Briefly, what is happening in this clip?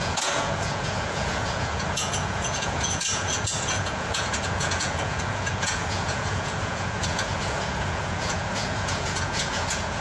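Steady low rumble with scattered sharp clicks and light knocks.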